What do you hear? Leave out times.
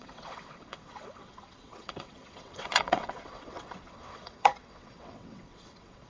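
Water splashing and tackle knocks as a hooked carp is played on a pole and netted.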